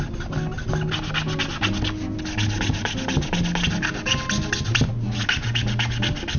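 Chisel-nib calligraphy marker (Manuscript CalliCreative Flexi) scrubbed rapidly back and forth on sketchbook paper, several quick scratchy strokes a second, with a brief pause about five seconds in. The nib is being scrubbed hard enough that it is getting damaged.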